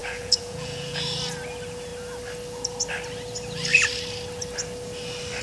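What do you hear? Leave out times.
Outdoor bush ambience.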